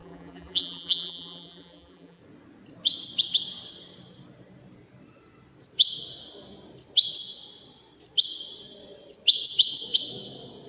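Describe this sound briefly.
European goldfinch of the Moroccan 'widani' type singing.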